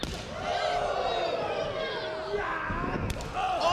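A thump just after the start, then a long, slightly falling held shout, then the smack of a big boot kick landing on a wrestler near the end.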